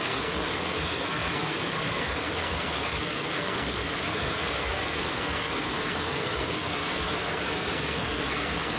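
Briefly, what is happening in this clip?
Small waterfall spilling over rocks into a pool: a steady, even rush of falling water.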